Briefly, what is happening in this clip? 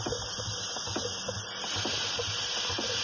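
Miniature live-steam Allchin traction engine hissing steadily with escaping steam, with faint regular light ticks throughout.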